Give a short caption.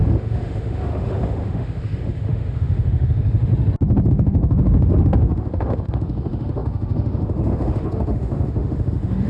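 ATV (quad bike) engine running under load off-road, revving up and down several times as the throttle is worked.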